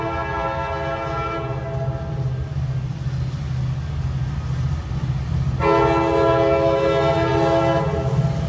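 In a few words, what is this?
train horn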